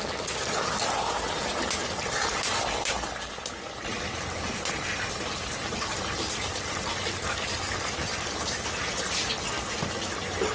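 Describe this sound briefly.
Cabbage and potato curry simmering in an iron kadai, a steady bubbling with scattered sharp pops.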